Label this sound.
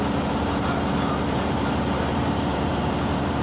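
bus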